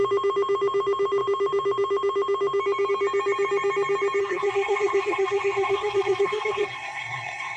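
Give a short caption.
NOAA weather alert radio sounding its alarm.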